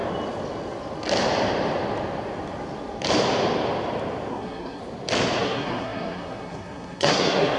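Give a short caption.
Soldiers' boots striking a stone floor in unison in a slow ceremonial march.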